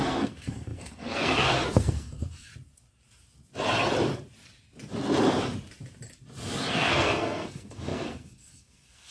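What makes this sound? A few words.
furniture scraping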